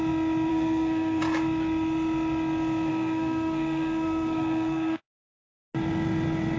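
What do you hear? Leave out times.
Hydraulic press's pump motor humming steadily.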